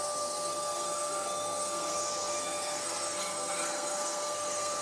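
Sliding-table panel saw running with its blade spinning, a steady whine with no cut being made.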